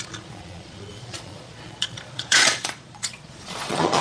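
A small die-cast toy car going into a tub of water: one sharp, loud splash about two and a half seconds in, then water sloshing near the end.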